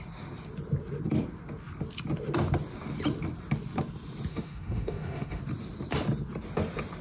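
A screwdriver turning the screws of a plastic three-gang switch cover plate: faint scraping and handling, with a few sharp clicks at irregular intervals as the tip seats and the screws snug the plate down.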